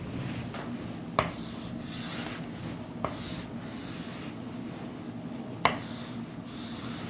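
Chalk drawing lines on a chalkboard: faint scratchy strokes, with three sharp taps where the chalk meets the board.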